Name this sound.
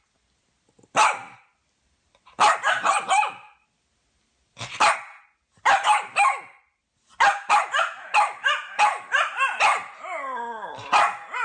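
dog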